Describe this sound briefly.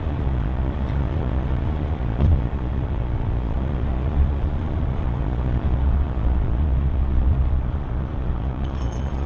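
A vehicle engine running steadily at idle.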